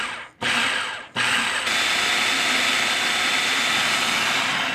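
Electric food processor motor with its blade chopping mushrooms, shallot and garlic: two short pulses, then one long continuous run with a steady whine that winds down near the end as the mix turns to a fine, grainy paste.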